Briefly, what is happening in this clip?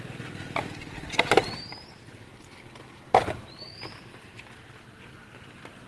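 Plastic food tubs and lids knocking and clattering on pavement a few times.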